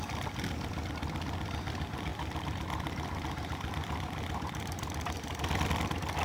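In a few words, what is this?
motorcycle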